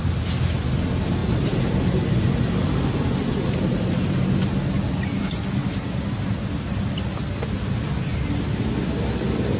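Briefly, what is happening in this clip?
Steady low rumbling background noise.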